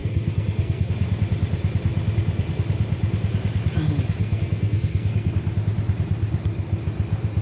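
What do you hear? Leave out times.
Motorcycle engine idling steadily with a fast, even pulse.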